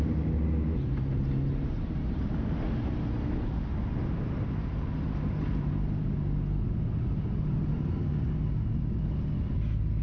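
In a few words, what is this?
motorcycle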